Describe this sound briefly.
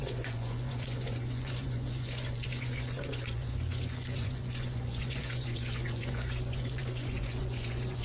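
Water running steadily into the drum of a Brastemp Vantage 8.5 kg high-efficiency top-load washer as it fills, over a steady low hum.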